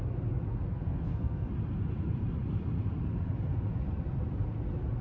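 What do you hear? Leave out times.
Steady rumble of road and tyre noise inside a car cabin at highway speed. The rumble is heaviest in the low range and holds even throughout.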